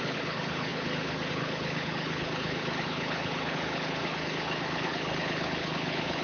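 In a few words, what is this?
engine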